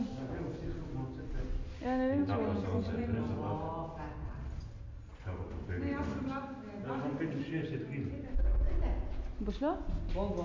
lift, ulica dušana kvedra, maribor - lift situation
with five people, having lift ride together, small talks
Maribor, Slovenia, 17 October, 19:01